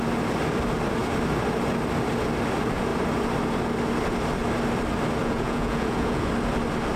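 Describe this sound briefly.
Diesel engine of a 2002 International 4900 digger derrick truck running steadily at constant speed, driving the Terex Telelect Commander 6000's hydraulics as the boom is raised, retracted and lowered.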